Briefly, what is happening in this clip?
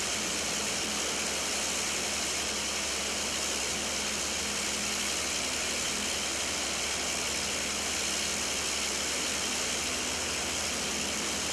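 Fairey Firefly's Rolls-Royce Griffon V12 piston engine running steadily with the propeller turning, an engine-run demonstration on the ground.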